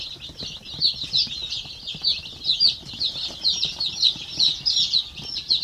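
A brood of chicks peeping, many quick high-pitched peeps overlapping without a break.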